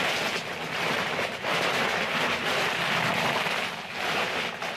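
Parcel packaging rustling and crinkling as it is handled and unwrapped by hand, with a short lull about four seconds in.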